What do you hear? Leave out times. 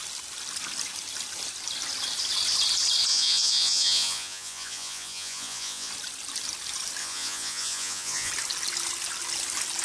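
Overflow water from a spring trickling along a shallow channel of mud and gravel: a faint, steady splashing hiss. The spring is overflowing because the pipe's valve is off.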